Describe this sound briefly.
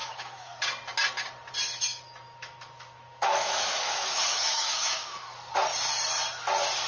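Stick (arc) welding on steel square tubing.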